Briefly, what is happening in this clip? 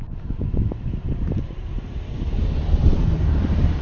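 Wind buffeting the microphone, a low rumble that rises and falls unevenly.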